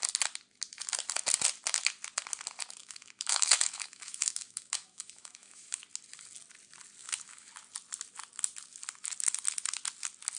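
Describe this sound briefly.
Small plastic seasoning sachets crinkling and tearing as they are ripped open and shaken out over a pizza. The crackling comes in bursts.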